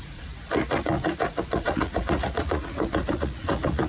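Felting needle stabbing repeatedly through wool and felt into a foam felting pad: faint, quick pokes at about six or seven a second, starting a little under a second in.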